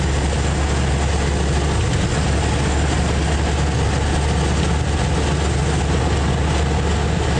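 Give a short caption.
Steady engine and road rumble inside a moving vehicle's cabin while it drives along a highway at speed.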